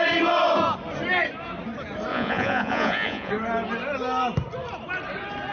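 Football crowd chanting, the chant breaking off about half a second in, then many voices talking at once in the crowd.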